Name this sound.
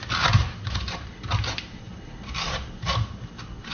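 spoon scraping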